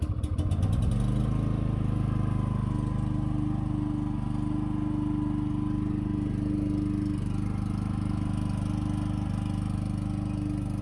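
Champion 4250-watt open frame inverter generator's single-cylinder engine starting by remote: it cranks and catches in the first second, then settles into a steady run.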